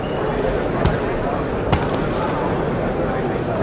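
Arena crowd murmur during a boxing bout, with two sharp smacks about a second apart, typical of punches landing on gloves or body.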